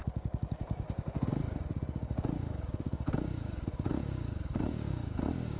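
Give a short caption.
2024 Jawa 350's single-cylinder engine with the dB killer removed from its exhaust, running stationary with a throaty exhaust note.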